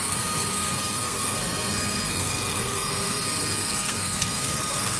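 Bamboo skewer sharpening machine (BXJ-3S) running at production speed, sharpening stick ends: a steady mechanical whir with a constant high whine that does not change.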